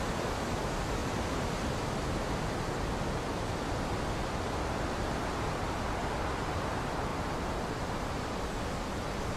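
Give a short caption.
Forest ambience.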